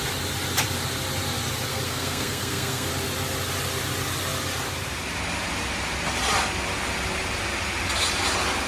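Steady machinery hum with a low drone and noise, with a brief swell of noise about six and a half seconds in.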